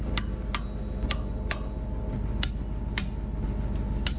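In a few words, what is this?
torque wrench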